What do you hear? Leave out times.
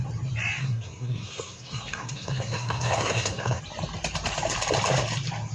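Domestic ducks calling and quacking on and off.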